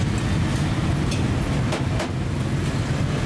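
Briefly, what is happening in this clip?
Steady low engine rumble of street traffic.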